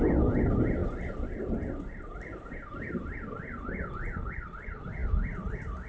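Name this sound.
car alarm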